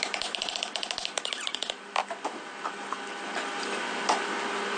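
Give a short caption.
Rapid mechanical clicking and rattling in two long runs.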